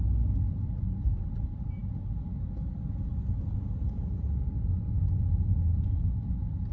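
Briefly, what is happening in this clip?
Steady low rumble of a car on the move, heard from inside the cabin.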